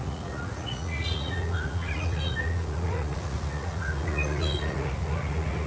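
Wild birds calling across a wetland, scattered short high chirps in two clusters, over a steady low background rumble.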